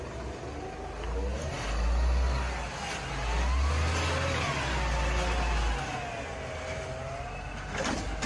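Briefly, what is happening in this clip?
Isuzu garbage truck's diesel engine idling steadily with a faint steady whine.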